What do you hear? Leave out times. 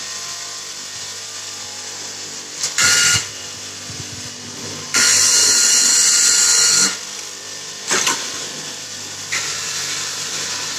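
Straight-knife cloth cutting machine buzzing as its vertical blade cuts through a thick stack of T-shirt fabric.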